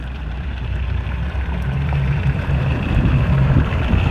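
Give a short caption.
Farm tractor engine running, growing steadily louder as the tractor drives closer.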